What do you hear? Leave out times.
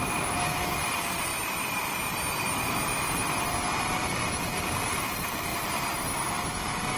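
Small homemade model turbojet engine running on a test stand: a steady jet rush with a high turbine whine.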